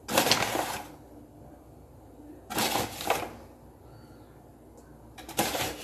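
A spoon scooping wheat flour out of a paper flour bag into a measuring cup: three short rustling scrapes of paper and flour, about two and a half seconds apart.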